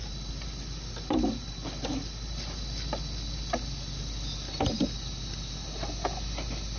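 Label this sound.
thuds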